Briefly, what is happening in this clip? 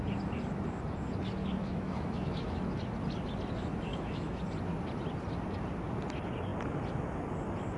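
Steady city park ambience: a constant low rumble of surrounding traffic.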